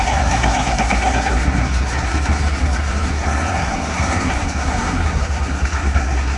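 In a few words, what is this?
car engine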